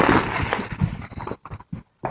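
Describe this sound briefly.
Fireworks going off: dense volleys of crackling pops and bangs, broken by a few brief pauses.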